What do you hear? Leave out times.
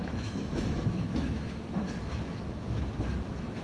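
Loud rail noise of passenger carriages rolling slowly onto a train ferry. The steel wheels clatter and knock over track joints, with squealing from the wheels on the rails.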